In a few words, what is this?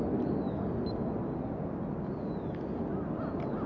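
outdoor ambience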